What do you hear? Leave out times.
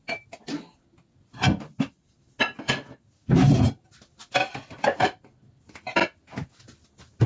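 Dishes and cutlery clinking and clattering in irregular bursts with short pauses, as crockery is handled and packed away.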